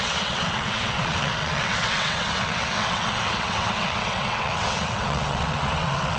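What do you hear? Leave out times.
Airbus A320-200 jet engines running at low taxi power as the airliner rolls past, a steady whine over a low rumble.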